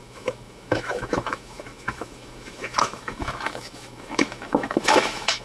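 Cards and packaging being handled: scattered soft clicks, taps and crinkles, with a louder sharp crinkle about five seconds in.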